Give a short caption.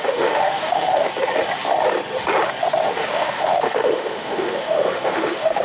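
Kärcher K3 electric pressure washer running, its high-pressure water spraying through the rotary patio cleaner onto paving slabs as dirt, algae and moss are blasted off. The spray noise is steady and wavers slightly in level.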